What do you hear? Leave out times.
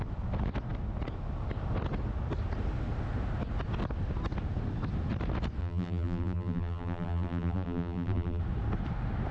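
Wind buffeting the microphone of a camera in a moving car, over steady road rumble, with irregular gusty surges.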